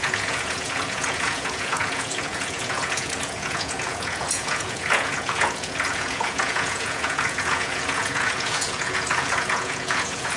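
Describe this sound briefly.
Shrimp tempura deep-frying in a frying pan of hot oil: steady sizzling with a constant crackle of small pops.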